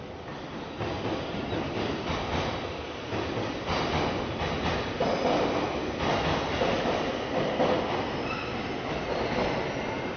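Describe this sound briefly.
Electric express-type train pulling into the platform and braking.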